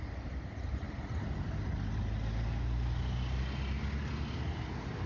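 Road traffic driving past close by, cars, a bus and a box truck, with a steady low engine and tyre rumble that swells about one and a half seconds in and eases off again near the end.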